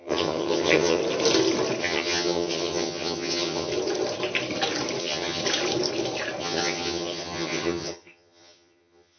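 Water tap running into a sink while hands are rinsed under it, a steady rush with splashing. It turns on right at the start and shuts off suddenly about eight seconds in.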